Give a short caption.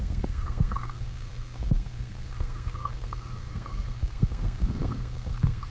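Muffled underwater sound picked up by a camera submerged in a swimming pool: a low rumble with a steady low hum and irregular knocks and faint clicks as the water moves.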